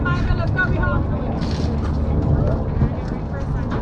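Players and spectators calling out at a youth baseball game, words not clear, with one high raised voice calling in the first second, over a steady low rumble.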